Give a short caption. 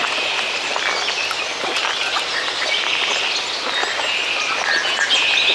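Lakeside forest ambience: birds chirping and calling over a steady background haze scattered with small clicks, typical of lapping water.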